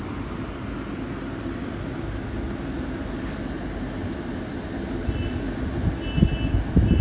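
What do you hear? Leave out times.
Steady low rumble of background noise.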